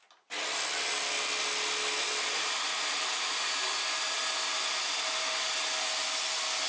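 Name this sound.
vacuum cleaner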